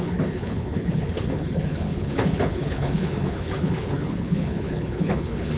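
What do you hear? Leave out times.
Steady low hum of a yakiniku restaurant's ventilation.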